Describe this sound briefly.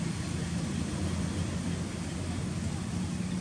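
A steady low engine hum from a running motor.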